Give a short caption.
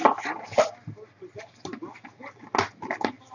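A cardboard trading-card box and a plastic card holder being handled: a string of sharp taps, clicks and rustles.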